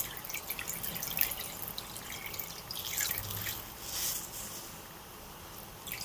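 Water trickling from a large plastic bottle down a wooden spatula into a frying pan of pearl barley: faint dripping and light splashing as the pan is topped up.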